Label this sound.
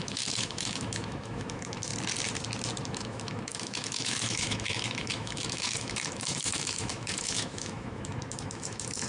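candy wrapper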